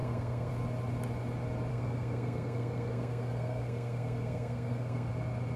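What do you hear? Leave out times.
Electric potter's wheel running at a steady speed: a constant low motor hum with a few faint, steady higher tones over it.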